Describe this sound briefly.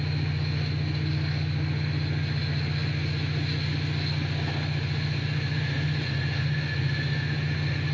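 Diesel passenger train running at speed, heard from inside the carriage as a steady low drone.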